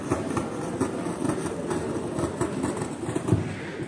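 Indistinct murmur of a seated crowd talking among themselves over a steady background rumble, with no single voice standing out.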